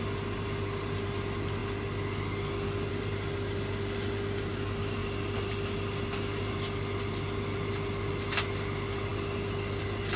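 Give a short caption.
Steady machine hum, one even mid-pitched tone over a low drone.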